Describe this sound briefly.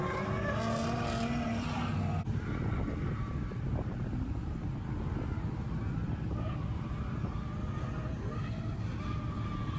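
Drift cars sliding through the course.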